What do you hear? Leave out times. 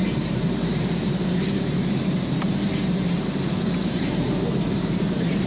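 Steady background hum and hiss.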